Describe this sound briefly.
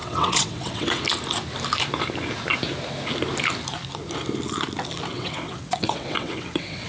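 Close-miked eating: crunchy bites and chewing of fried chicken fingers and crinkle-cut fries, a rapid scatter of short crackles and crunches throughout.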